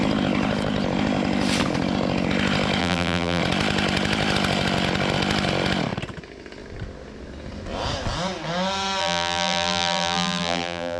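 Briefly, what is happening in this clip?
Petrol chainsaw running steadily for most of the time.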